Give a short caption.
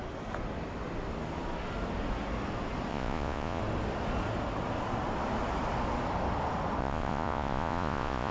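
Steady road traffic on a wide multi-lane city avenue: a continuous rush of tyres and engines from passing cars and vans.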